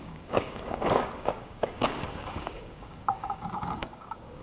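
Scattered scrapes and clicks from handling and moving about beside a homemade minibike, with a faint steady whine lasting about a second a little past the middle.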